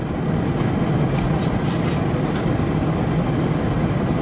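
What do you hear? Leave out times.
Car driving on a snowy road, heard from inside the cabin.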